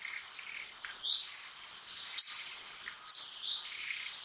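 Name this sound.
bird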